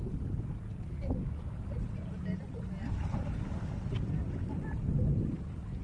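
Wind buffeting the phone's microphone in a steady low rumble, over small waves washing among shoreline rocks; the rumble swells briefly near the end.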